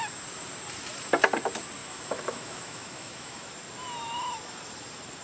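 Baby macaque crying: short, high, arched whimpering calls, with a longer one past the middle. About a second in, a quick run of five or six sharp clicking sounds, then two or three more a second later, the loudest sounds.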